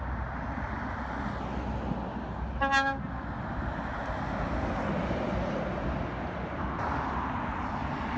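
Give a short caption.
Road traffic on a dual carriageway.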